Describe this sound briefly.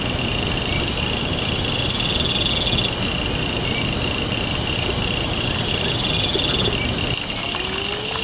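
Night insects chirping in repeated, evenly spaced trains.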